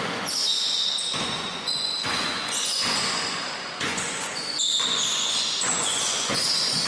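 A basketball is dribbled on a wooden sports-hall floor, sharp bounces about once or twice a second, each echoing in the large hall, with high squeaks over them.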